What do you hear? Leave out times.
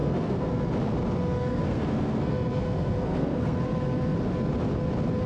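Sport motorcycle engine held at high revs at speed, a steady engine note creeping slightly higher, under heavy wind buffeting on the helmet microphone.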